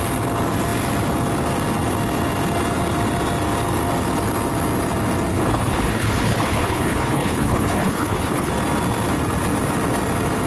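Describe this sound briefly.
Steady engine drone of an aircraft heard from inside the cabin, with fixed whining tones over a dense rush of noise.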